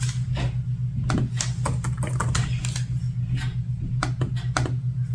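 Typing on a Framework Laptop's keyboard: an irregular run of quick key clicks over a steady low hum.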